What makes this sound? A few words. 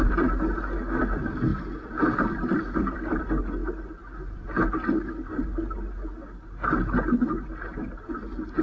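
waves on boat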